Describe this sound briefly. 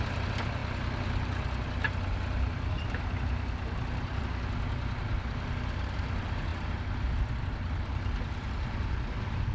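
Ford 4100 tractor's three-cylinder engine running steadily as it pulls a mounted plough through stubble.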